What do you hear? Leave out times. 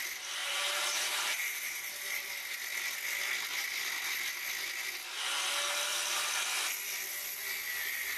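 Angle grinder working the steel axe head with an abrasive disc.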